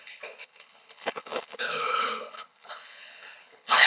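A person burps once, loudly, for just under a second about two seconds in, right after chugging from a drink can.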